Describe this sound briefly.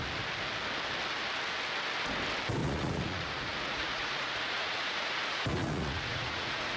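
Aerial fireworks shells bursting in a regular sequence.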